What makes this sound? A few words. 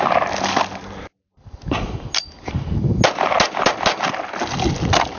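pistol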